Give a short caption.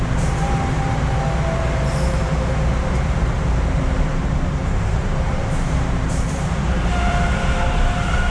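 Toronto subway train running through the station with a steady low rumble.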